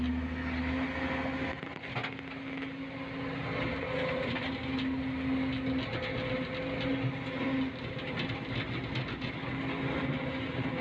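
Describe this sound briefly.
Hydraulic excavator's diesel engine and hydraulics running, heard from inside the cab as the machine works.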